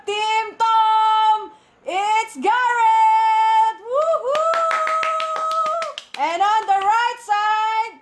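A high voice singing or calling out in long drawn-out notes, several in a row with short breaks between them. Quick hand claps run under one long held note in the middle.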